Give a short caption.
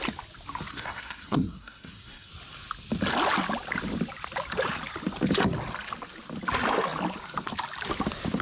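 Kayak paddle strokes.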